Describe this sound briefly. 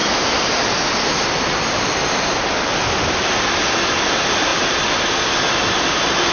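Steady rush of river water.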